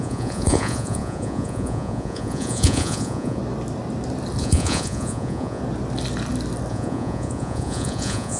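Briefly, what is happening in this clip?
Close-miked wet, squishy sounds of a fork twisting and lifting sauced noodles in a glass bowl, with a few sharp clicks of the fork against the bowl.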